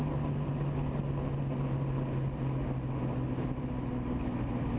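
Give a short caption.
Freshly rebuilt 311 ci Ford 5.0 small-block V8 with a Comp XE274HR cam, running through an off-road H-pipe and 40-series mufflers during break-in driving.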